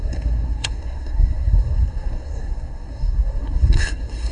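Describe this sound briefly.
Baitcasting reel being cranked to retrieve an underspin lure, with a few sharp clicks, over a steady low rumble.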